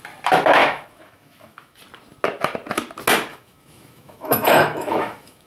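Handling noise of a cordless drill battery pack: a few short plastic scrapes and knocks as the battery is taken off its charger and slid onto the drill. The longest scrape comes about three quarters of the way in.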